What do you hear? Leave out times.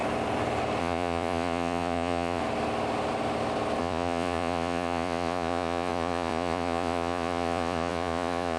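Piper Arrow's piston engine and propeller running with a steady drone, heard from inside the cockpit on approach to landing.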